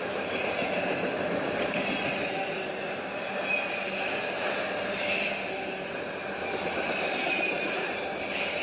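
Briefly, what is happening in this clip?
Freight train of autorack cars rolling past: a steady loud rumble of steel wheels on rail, with high wheel squeals coming and going several times.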